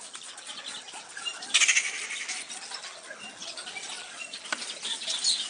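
Graphite pencil scratching on paper in quick shading strokes, loudest briefly about two seconds in.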